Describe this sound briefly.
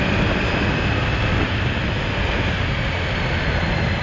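Motorcycle engine pulling away hard.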